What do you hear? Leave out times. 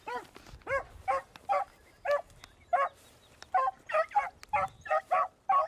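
A pack of beagles baying on a rabbit's track.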